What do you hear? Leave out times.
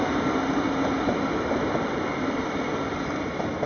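NS VIRM double-deck electric train moving out past the platform.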